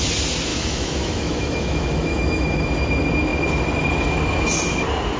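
Metro train moving at a station platform: a loud, even rushing noise with a steady high-pitched squeal that lasts from about a second in until about four and a half seconds in.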